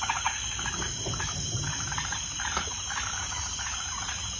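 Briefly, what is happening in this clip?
Steady high chirring of a night insect chorus, crickets, with small water splashes and drips around the boat.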